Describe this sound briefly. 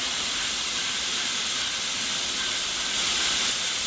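LNER A4 streamlined steam locomotive No. 4464 standing with steam hissing: a loud, steady hiss with no exhaust beats.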